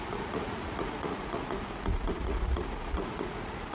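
Felt-tip marker writing on a whiteboard: a quick, uneven run of small ticks and taps as the strokes are made, with a faint low bump about halfway through.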